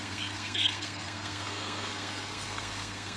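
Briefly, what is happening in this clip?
Steady low hum of running aquarium equipment such as air pumps and filters.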